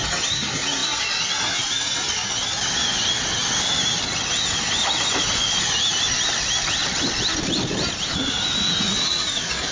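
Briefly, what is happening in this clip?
Arrma Infraction 6S RC car being driven hard on asphalt: a high whine wavers up and down in pitch with the throttle over steady road and wind noise.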